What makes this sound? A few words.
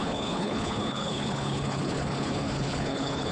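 diesel locomotive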